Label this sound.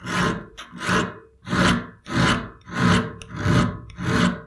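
hand file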